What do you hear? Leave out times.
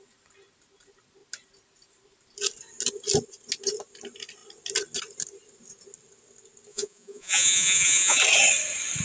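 Dry twigs and sticks clicking and snapping as they are pushed into a small wood-burning stove and lit with a burning leaf.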